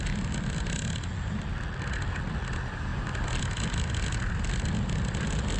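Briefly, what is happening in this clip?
Wind rushing over the camera microphone with tyre noise from a bicycle descending a paved mountain road at speed.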